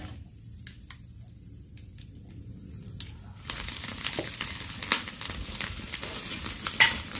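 A few light clicks and scrapes from a spoon on crab shell, then about three and a half seconds in, Dungeness crab coated in salted duck egg yolk sizzling and crackling in a wire grill basket over hot charcoal, with a sharp crack near the end.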